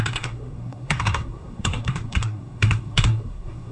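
Computer keyboard being typed on: several short runs of quick keystrokes with brief pauses between them.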